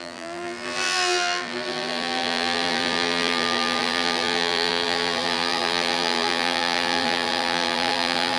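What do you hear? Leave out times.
Router running steadily in a router table with a 3/4-inch straight bit, over the steady rush of a dust collector.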